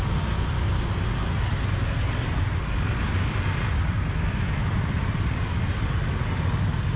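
Steady street traffic noise, with motor scooters and cars running and passing in a continuous wash.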